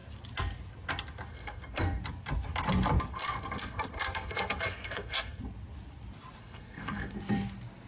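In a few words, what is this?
ratchet wrench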